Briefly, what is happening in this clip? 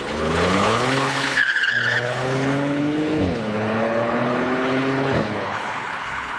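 Audi S5 Cabriolet's 3.0-litre supercharged V6 accelerating hard from a standstill.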